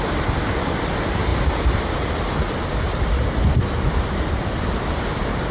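Steady rush of wind and sea water heard from the deck of a moving ferry, with brief low buffets of wind on the microphone about one and three seconds in.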